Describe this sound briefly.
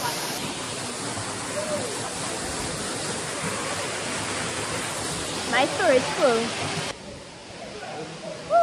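Waterfall rushing steadily, a continuous hiss of falling water, with faint voices in the background.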